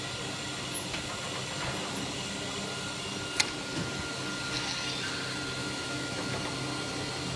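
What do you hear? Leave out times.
Steady mechanical hum of an automated filling and capping line for small bottles running, with a few sharp clicks.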